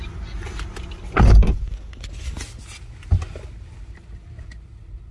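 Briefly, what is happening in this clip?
A few sharp clicks and knocks inside the car's cabin.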